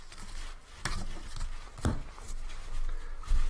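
Trading cards being flipped through in the hands: soft cardstock sliding and rubbing, with two light taps about a half and one and a half seconds in.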